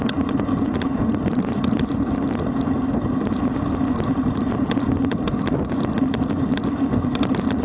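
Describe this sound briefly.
Steady wind rush on the microphone and road rumble from a road bike riding at speed, with many small clicks and rattles.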